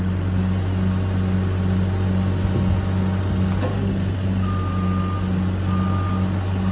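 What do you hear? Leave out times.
Mini excavator's engine running steadily while its travel alarm beeps over and over as the machine tracks up onto a trailer.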